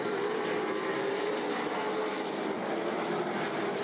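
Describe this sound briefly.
Late model stock cars racing on an oval, their V8 engines running together in a loud, steady drone whose pitch wavers up and down as the cars come around.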